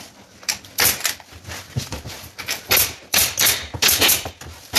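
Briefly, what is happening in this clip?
Pneumatic upholstery staple gun firing staples in quick, irregular snaps.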